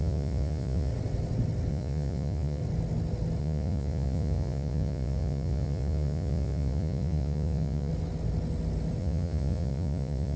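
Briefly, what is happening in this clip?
Scania DC09 five-cylinder diesel engine running at a steady speed.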